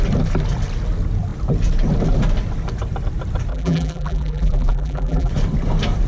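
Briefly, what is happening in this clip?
Water lapping and splashing irregularly against a Yamaha 24 sailboat's hull as it sails slowly in light wind, over a low wind rumble on the microphone that rises and falls.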